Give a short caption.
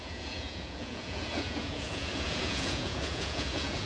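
Norfolk Southern mixed freight train's cars rolling past close by, their steel wheels clicking over the rail joints in a steady clickety-clack.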